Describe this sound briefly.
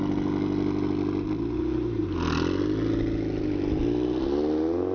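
Toyota 86's flat-four engine running steadily through its exhaust.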